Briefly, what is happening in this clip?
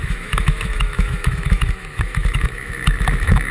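Motocross motorcycle engine towing a skier on a rope across snow. The revs rise and fall repeatedly as the rider works the throttle through the bends, over heavy low wind buffeting on the microphone.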